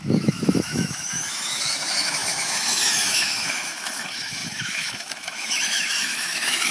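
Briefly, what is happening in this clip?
Venom VMX 450 remote-control dirt bike's brushless electric motor whining as it rides.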